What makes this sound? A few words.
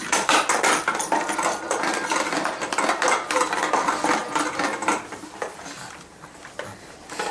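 toy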